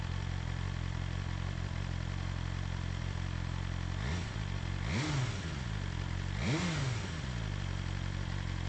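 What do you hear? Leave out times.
2024 BMW S1000RR inline-four engine idling steadily on its stock exhaust.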